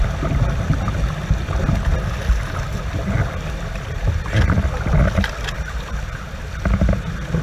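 Rushing river water churning over rocks below a low dam, close around an aluminium canoe, with a heavy low rumble of wind on the microphone. A few knocks and splashes about halfway through, from paddle strokes and the hull.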